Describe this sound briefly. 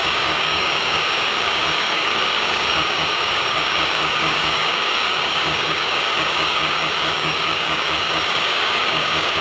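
Rotary hammer drill boring into brick for an anchor bolt hole.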